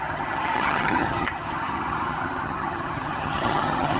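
Road traffic noise, steady and loud, with one sharp knock about one and a half seconds in.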